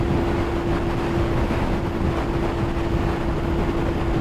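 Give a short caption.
2020 Yamaha YZF-R6 sport bike running at a steady speed, its inline-four holding one even pitch without revving, under a loud steady rush of wind on the helmet-mounted microphone.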